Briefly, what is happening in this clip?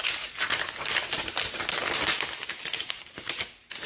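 Paper sheets and packaging crinkling and rustling as they are handled by hand, with many sharp crackles.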